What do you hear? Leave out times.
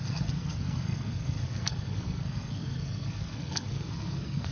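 Steady low hum of an engine idling, with a thin high steady tone above it and a few faint sharp clicks.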